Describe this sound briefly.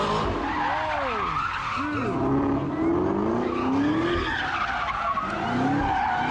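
Chevrolet Camaro doing donuts.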